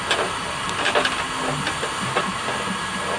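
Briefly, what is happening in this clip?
TIG welding arc on mild steel: a steady, quiet hiss.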